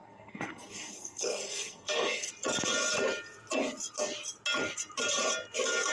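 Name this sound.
spoon stirring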